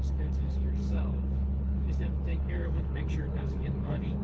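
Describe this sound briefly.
A man talking over the steady low drone of a Dodge pickup's engine and tyres, heard from inside the moving cab.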